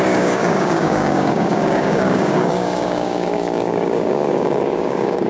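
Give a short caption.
Several 150cc racing kart engines running hard as karts pass one after another on a dirt track. Their overlapping pitches climb and fall with the throttle, over a steady loud drone.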